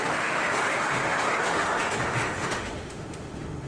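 Audience applauding, a dense patter of many hands that dies away about three seconds in.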